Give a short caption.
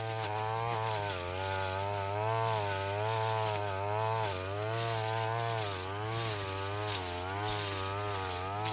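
Backpack brush cutter's small petrol engine running at high revs, its pitch wavering up and down as the spinning blade bites into thick swamp grass and ferns.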